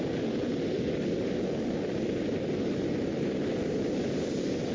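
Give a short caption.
Steady wind and road noise of a car travelling at expressway speed, heard through a dash-mounted action camera's microphone.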